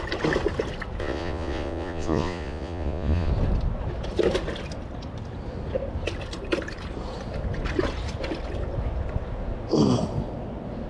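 Water trickling and splashing lightly in a bucket as a freshly caught fish is handled in it, with scattered small knocks and clicks. Near the end comes a short, falling grunt-like sound.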